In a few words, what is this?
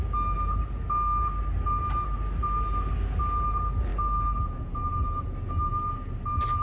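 reversing alarm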